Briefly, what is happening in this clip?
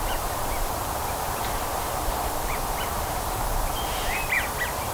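Ducks and geese calling: scattered short calls.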